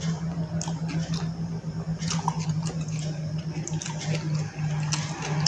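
A person slurping and chewing instant noodles in soup: faint, short wet mouth sounds at irregular intervals, over a steady low hum.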